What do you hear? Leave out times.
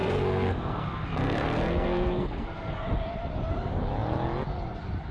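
A Holden VE SS's V8 engine revving hard and repeatedly while the car drifts, its pitch climbing and falling with each throttle stab, over the hiss and squeal of rear tyres spinning and skidding on the track.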